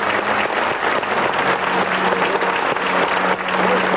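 Audience applauding steadily: a dense, continuous clapping.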